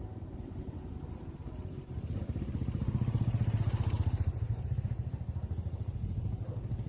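A small motorcycle riding past close by at low speed, its engine running steadily. The engine grows louder for a couple of seconds, is loudest about three and a half seconds in, then fades away.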